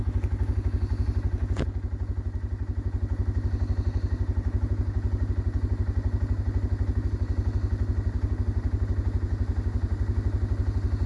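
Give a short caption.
ATV engine running at a steady, even idle-like rumble with a light clatter, unchanging throughout.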